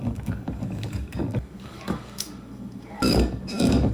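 Corkscrew turning into a wine bottle's cork with faint small creaks and clicks, then the cork being drawn out of the neck with a louder squeaking rasp about three seconds in.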